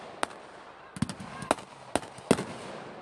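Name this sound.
fireworks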